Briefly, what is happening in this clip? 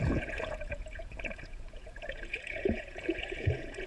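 Muffled gurgling and sloshing of water around an underwater camera.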